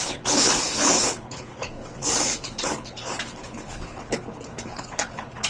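A person slurping up a mouthful of noodles, with a long slurp in the first second and a shorter one about two seconds in, then wet chewing with many quick lip smacks.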